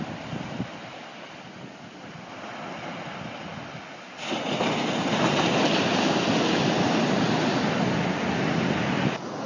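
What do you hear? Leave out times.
Ocean surf breaking and washing up a sandy beach, with wind buffeting the microphone.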